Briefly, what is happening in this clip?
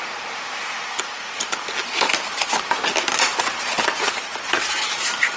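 Plastic wrapping and tissue paper crinkling as a new fuel filter is unwrapped by hand.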